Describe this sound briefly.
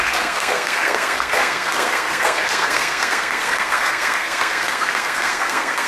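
Church congregation applauding steadily.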